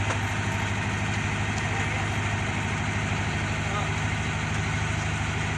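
Backhoe loader's diesel engine running at a steady idle, an even low drone.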